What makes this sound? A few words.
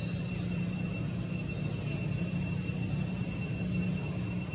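insects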